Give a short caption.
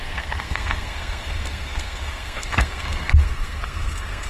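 Climbing gear clinking and jingling on a climber's harness as he moves up the rock.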